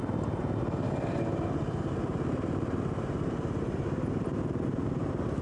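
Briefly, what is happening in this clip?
Motorcycle engine running steadily under way, recorded onboard the rider's own bike, with no pauses or big changes in level.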